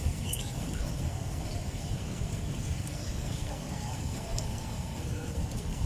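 Wind buffeting the microphone as a steady, uneven low rumble, with a few faint bird chirps near the start.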